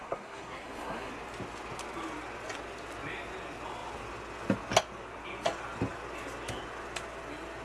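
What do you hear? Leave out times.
Silicone spatula scraping thick cake batter out of a glass mixing bowl into a metal loaf pan.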